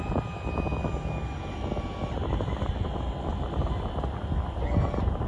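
Wind buffeting an outdoor microphone in an uneven low rumble, with a faint high whine that drifts slightly down in pitch and fades out about two seconds in.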